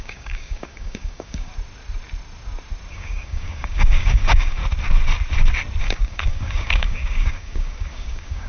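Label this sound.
footsteps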